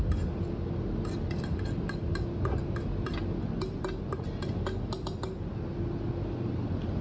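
A fork and plate clinking against a stainless steel mixing bowl as chopped chillies and herbs are scraped off the plate into it: a run of short, light clinks over a steady hum.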